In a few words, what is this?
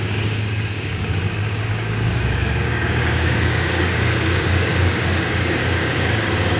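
SUV engine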